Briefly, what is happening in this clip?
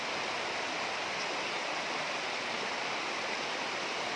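Fast-flowing floodwater rushing over a road and churning around a trailer and tractor wheels: a steady, unbroken rush of water.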